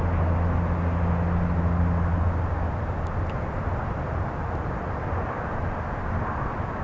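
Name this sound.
engine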